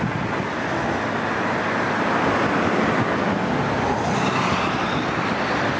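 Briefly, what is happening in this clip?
Road traffic.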